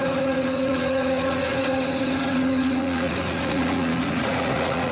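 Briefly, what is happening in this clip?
New Holland FR700 forage harvester and the tractor pulling the forage wagon alongside, engines running steadily under load while chopping maize for silage.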